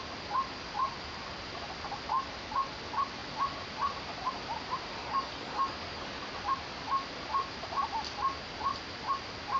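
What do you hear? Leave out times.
White-breasted waterhen calling.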